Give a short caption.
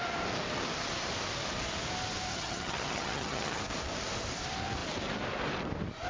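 FPV racing quadcopter's Emax RS2205 brushless motors and DAL props whining, the pitch rising and falling with the throttle, under heavy wind rush on the onboard camera's microphone.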